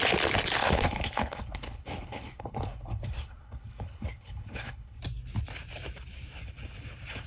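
Foil booster-pack wrapper of Pokémon trading cards crinkling and tearing open, loud for the first second and a half. After that, faint scattered ticks of the cards being slid out and handled.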